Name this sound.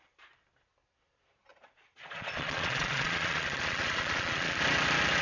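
small engine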